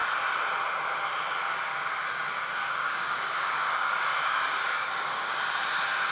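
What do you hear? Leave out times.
Boeing 767-300's twin General Electric CF6-80C2 turbofans running at taxi power as the airliner rolls slowly along the taxiway.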